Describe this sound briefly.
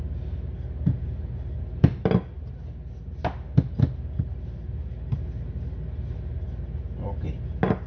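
Wooden rolling pin rolling out a sheet of puff pastry dough on a countertop.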